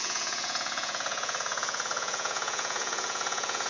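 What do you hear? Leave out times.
Hand tractor's engine running loud and steady while its rotary tiller churns through weedy soil.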